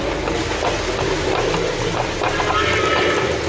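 Wooden toy train rolling along a wooden track, its wheels clicking over the track joints about two to three times a second over a low steady rumble.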